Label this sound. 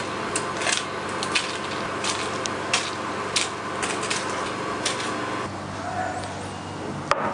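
cutting board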